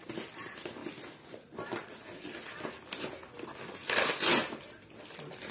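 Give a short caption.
Cardboard box and its plastic liner rustling and crinkling as they are pulled open by hand.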